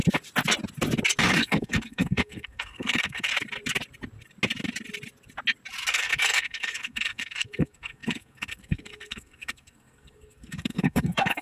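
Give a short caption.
Steel bed-frame rails and legs knocking, clanking and scraping against each other and on a wooden floor as the frame is put together: irregular knocks with a few longer scrapes.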